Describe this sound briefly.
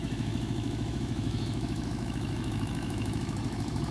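Vintage tractor engine running steadily while pulling a cultivator through loose soil.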